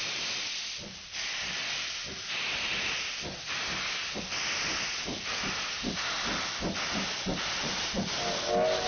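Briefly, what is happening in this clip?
Two steam locomotives, a C11 and a C12 running double-headed, hissing steam with exhaust chuffs that start slow and quicken as the train gets under way.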